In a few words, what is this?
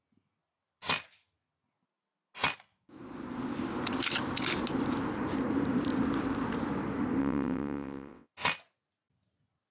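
air rifle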